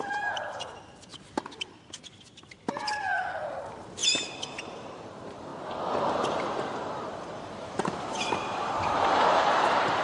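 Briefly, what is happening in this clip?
Tennis rallies: a sharp pop each time a racquet hits the ball, with the players' loud grunts falling in pitch on their shots.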